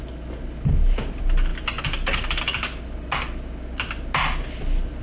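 Typing on a computer keyboard: a single keystroke about a second in, a quick run of keystrokes, then one louder key press near four and a half seconds in.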